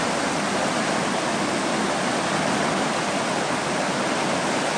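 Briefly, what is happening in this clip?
Fast-flowing river rapids rushing over rocks: a steady, even wash of white water.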